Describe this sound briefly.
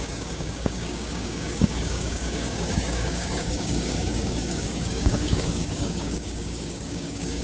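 Shower running: a steady hiss of spraying water, unbroken throughout.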